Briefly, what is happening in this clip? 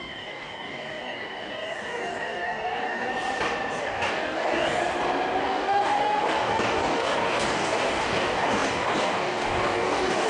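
Chichibu Railway 7500-series electric train pulling away from the platform.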